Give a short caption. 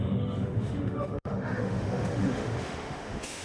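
Miami Metromover people-mover cars running.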